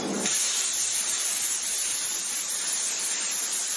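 Portable CNC plasma cutter's torch firing and cutting steel plate: a loud, steady hiss of the plasma arc and its air jet, starting about half a second in.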